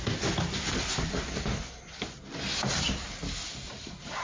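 Cardboard being handled: box flaps and a cardboard insert box shifted and scraped against each other, with a series of dull knocks, the loudest just after the start and again near three seconds.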